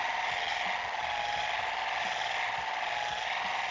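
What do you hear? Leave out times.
Rotary buffer running steadily with a foam pad pressed against car paint, polishing with a fine-cut compound. Its motor gives a high, steady whine that wavers slightly in pitch as the pad is worked across the panel.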